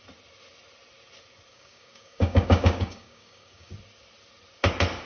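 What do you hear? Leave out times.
Spatula scraping and knocking against a stainless steel saucepan as chopped onions are stirred, in three short bursts.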